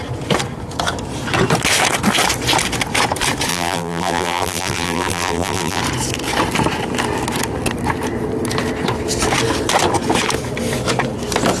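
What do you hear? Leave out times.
Metal hand tools clicking, knocking and scraping at irregular intervals as a socket extension and magnetic spark plug tool are worked in a spark plug well, with handling noise close to the microphone.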